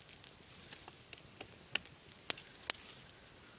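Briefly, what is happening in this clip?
Small wood fire crackling, with scattered sharp pops.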